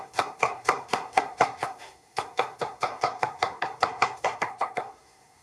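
Kitchen knife chopping an onion on a plastic cutting board: quick, even strokes about five a second, with a brief pause about two seconds in, stopping shortly before the end.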